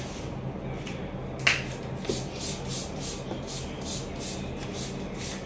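Air freshener being sprayed in a quick series of short hissing puffs, about three a second, beginning with a louder hiss about one and a half seconds in.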